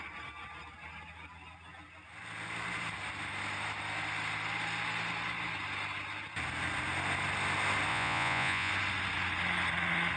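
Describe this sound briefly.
Formula Ford's 1.0-litre turbocharged three-cylinder EcoBoost engine running hard at speed, heard from on board with heavy wind and road noise.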